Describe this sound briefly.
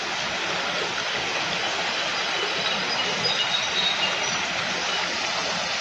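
Shallow forest stream running over rocks.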